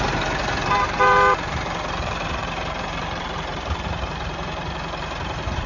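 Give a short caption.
Tractor engine running steadily.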